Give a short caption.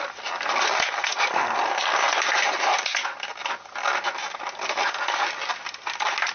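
Clear plastic blister tray crinkling and creaking in the hands as a small toy accessory is worked loose from it, with many sharp little clicks and scratches of plastic on plastic.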